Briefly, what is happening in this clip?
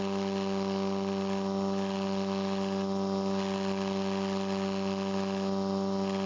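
RC model airplane's motor and propeller running close to the microphone, a steady high-pitched drone.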